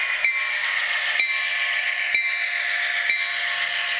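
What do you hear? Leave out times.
Model F7 diesel locomotive running with its onboard sound.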